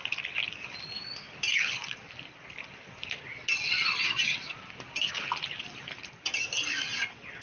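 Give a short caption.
Water added to frying masala in an iron kadai.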